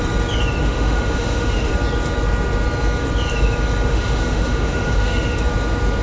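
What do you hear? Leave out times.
A steady low hum.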